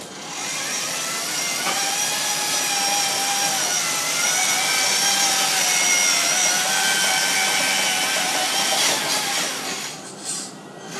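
Electric motor and gearbox of a radio-controlled scale Chevy K3500 crawler truck whining as it drives across the floor. The whine rises about half a second in, holds steady with a slight waver in pitch, and fades near the end as the truck passes.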